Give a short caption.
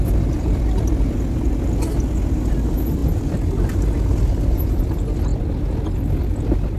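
Steady engine and road rumble of a tour vehicle heard from on board while it drives, with a few light knocks and rattles.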